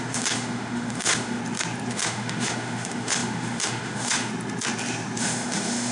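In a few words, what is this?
tweezers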